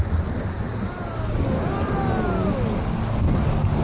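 Shallow river rapid rushing steadily over rocks, with a singing voice over the water noise in the middle.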